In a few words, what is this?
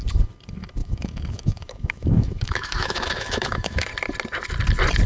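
circuit board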